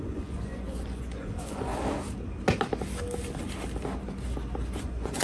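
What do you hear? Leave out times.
Hand staple gun driving quarter-inch staples through upholstery fabric into a plywood stool seat.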